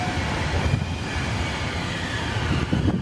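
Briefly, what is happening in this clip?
Tram-stop rail traffic: a steady low rumble from trams, with faint high squealing that glides slowly down in pitch.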